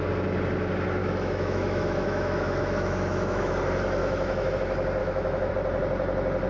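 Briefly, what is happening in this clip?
A wooden fishing boat's inboard engine running steadily at an even speed, with the boat underway.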